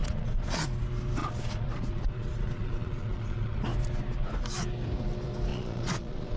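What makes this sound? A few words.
masking tape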